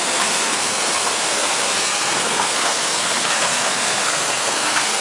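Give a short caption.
Heavy rain falling steadily, a dense even hiss, with a few brief louder ticks.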